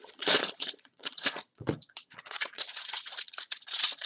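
Plastic wrappers of Bowman Jumbo baseball-card packs crinkling and tearing as the packs are handled and ripped open, a dense, irregular run of crackles and rustles.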